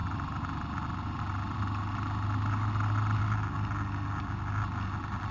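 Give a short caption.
Engine and road noise heard from on board a vehicle driving along a road.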